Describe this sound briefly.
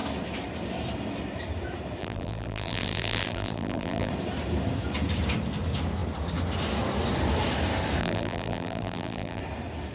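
Freight train of tank-container flat wagons rolling past close by: a steady, loud rumble of wheels on the rails with clickety-clack, and a few brief high-pitched bursts of noise.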